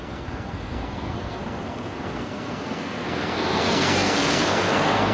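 Road traffic noise, with a motor vehicle passing close by: a steady hum that swells into a loud rushing pass about three to four seconds in.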